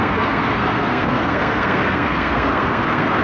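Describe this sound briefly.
Steady roadside traffic noise mixed with indistinct chatter of people nearby.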